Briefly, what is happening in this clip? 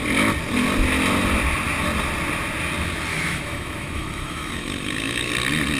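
Dirt bike engine heard from on board, revving up and down over and over as the rider accelerates and shifts.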